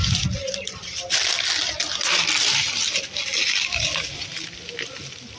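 Rustling and crackling of leaves, vines and dry twigs being pushed aside by hand, with many small snaps, busiest for a couple of seconds after the start.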